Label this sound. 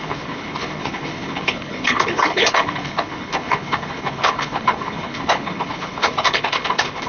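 screwdriver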